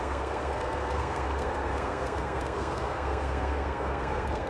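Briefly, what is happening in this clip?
Moving train running steadily: a deep, unevenly pulsing rumble with light clicks and rattles over it.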